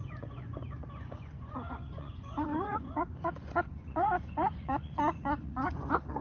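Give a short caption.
Chickens clucking while feeding.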